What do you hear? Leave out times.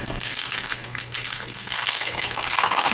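Foil wrapper of a Yu-Gi-Oh booster pack crinkling as it is torn open.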